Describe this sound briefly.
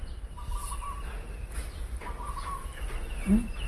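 Birds calling.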